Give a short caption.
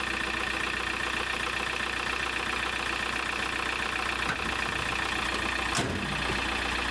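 Toyota 2.0-litre D-4D diesel engine, turned over by a newly fitted 2.2 kW starter motor, starting promptly and idling steadily.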